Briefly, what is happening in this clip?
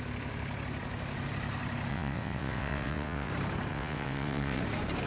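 TAFE 30 DI diesel tractor engine running steadily as the tractor drives up and past, growing louder as it comes closer.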